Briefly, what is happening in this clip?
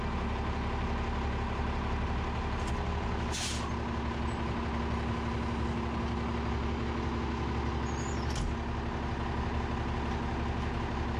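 Peterbilt roll-off truck's Cummins diesel engine idling steadily.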